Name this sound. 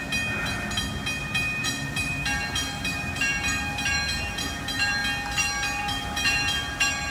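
train whistle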